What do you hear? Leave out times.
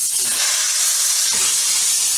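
Steady hiss of steam escaping from a 2 ft gauge steam locomotive.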